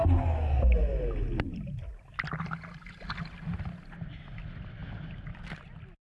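Underwater, a boat motor's whine falls steadily in pitch and fades out over a muffled rumble with clicks. About two seconds in it gives way to quieter water sloshing and splashing at the surface, with scattered ticks.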